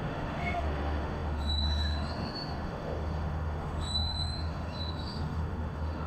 Rijeka, Croatia, Morning Swing - Morning Swing
1 August 2012